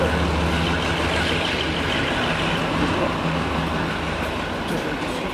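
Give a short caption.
Class 52 'Western' diesel-hydraulic locomotive running its twin diesel engines as it draws a train slowly along the platform.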